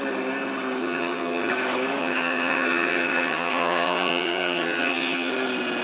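Kawasaki X2 stand-up jet ski's two-stroke engine running at speed, its pitch rising for about a second partway through, then dropping back, with the hiss of the spray.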